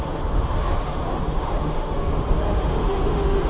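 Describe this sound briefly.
Motorcycle being ridden: its engine running steadily under heavy wind and road noise on the microphone.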